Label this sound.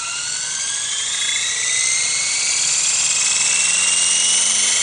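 RC helicopter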